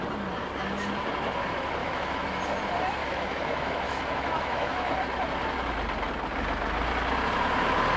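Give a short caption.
Diesel engine of an ERF EC10 lorry running as it pulls slowly past.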